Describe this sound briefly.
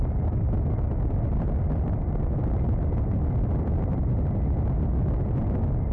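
Wind buffeting heavily on the microphone in flight aboard a Quik GT450 flexwing microlight.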